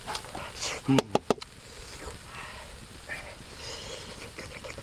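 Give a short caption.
Grasshoppers stir-frying in a metal pot: a steady sizzling hiss with a ladle scraping and knocking against the pot as they are tossed.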